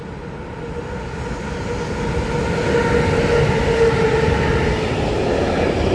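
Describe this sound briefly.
Freight train with an electric locomotive approaching and passing.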